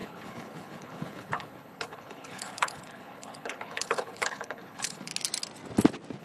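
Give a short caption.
Handling noise on the recording device: irregular rustles and clicks.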